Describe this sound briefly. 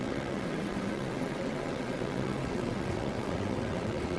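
Cabin noise inside a MAZ-103.485 city bus under way: a steady mix of engine and road noise.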